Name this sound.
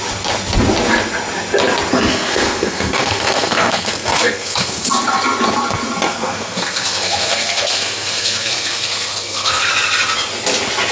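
water tap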